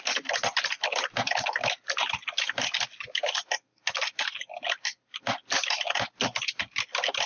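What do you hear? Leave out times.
Typing on a computer keyboard in quick runs of keystrokes, broken by short pauses.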